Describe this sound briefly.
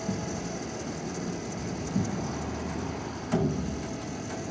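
A steady motor running with a high whine as the Weightlifter truck lift's dump bed lowers onto the pickup.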